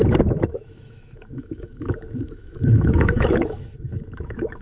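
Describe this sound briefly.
Scuba diver breathing through a regulator underwater.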